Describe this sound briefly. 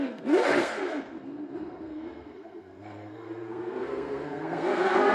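Racing car engines on a hill climb at full throttle, revs climbing and dropping in steps through a run of gear changes.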